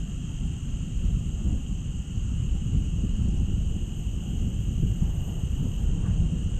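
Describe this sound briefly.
Steady insect chorus, a continuous high-pitched chirring, over a louder, uneven low rumble.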